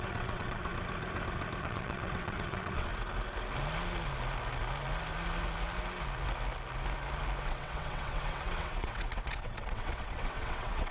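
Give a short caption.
Racing lawn mower engine running hard, with wind and ride noise from the onboard camera.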